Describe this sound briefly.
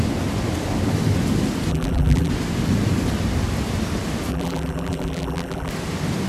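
Steady rain hiss.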